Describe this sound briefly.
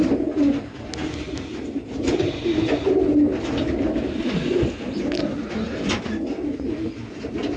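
Domestic pigeons cooing, one call after another.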